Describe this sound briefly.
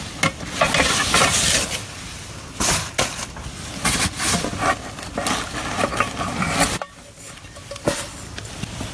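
Hands rummaging through a packed backpack: irregular rustling and crinkling of the bag's fabric and the things inside it, with a few sharp knocks.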